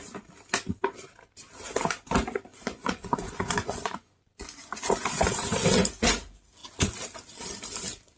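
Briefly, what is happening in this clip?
Plastic mailer bag crinkling and rustling as it is handled, in two long stretches of dense crackle with a short break between them.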